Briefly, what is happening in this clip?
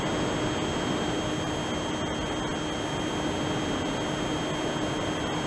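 Onboard sound of a 2217 1300kv brushless motor driving a 9x6 pusher propeller on a foam flying wing.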